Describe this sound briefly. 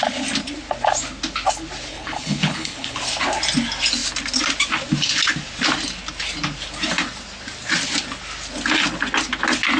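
Loose rock and gravel crunching, clattering and scraping under boots and hands as men climb down a narrow mine shaft, with irregular knocks throughout. Short breaths and grunts from the climbers come and go.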